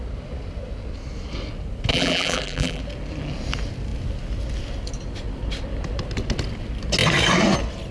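BMX bike on a concrete ledge: two short, harsh metal-on-concrete scrapes about five seconds apart, each followed by sharp clacks as the bike strikes and comes off the ledge.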